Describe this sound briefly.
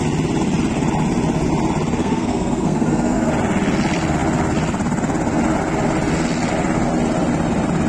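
Aircraft engine running loudly and steadily, with a constant engine hum and no sudden changes.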